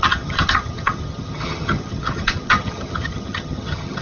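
Small screwdriver backing screws out of a drone's plastic body, with the shell being handled: a string of faint, irregular light clicks and ticks.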